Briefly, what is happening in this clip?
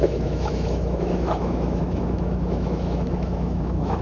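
Boat engine running steadily with a low hum, over wind and sea noise, with a few faint small knocks.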